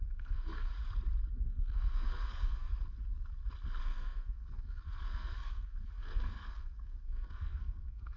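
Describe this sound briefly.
Paddle strokes in the sea.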